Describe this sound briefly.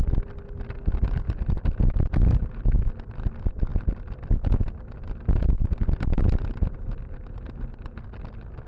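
Heavy wind buffeting on the microphone of a camera moving along a paved path: a gusty low rumble that rises and falls, broken by short knocks and rattles. A faint steady hum comes and goes.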